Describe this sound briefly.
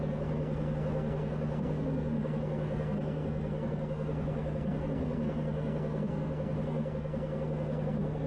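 Isuzu 2PG-LV290N3 city bus running steadily, its diesel engine holding an even hum with no rise or fall in pitch.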